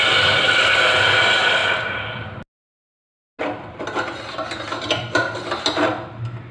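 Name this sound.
pouring water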